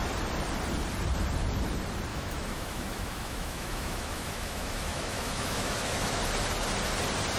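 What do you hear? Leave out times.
Heavy rain pouring steadily.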